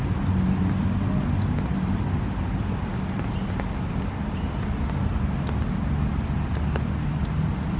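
Steady low rumble of road traffic, with a few faint ticks.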